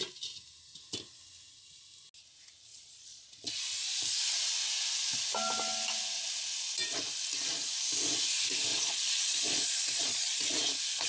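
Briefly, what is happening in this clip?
Spice paste frying in oil in a steel kadai, sizzling.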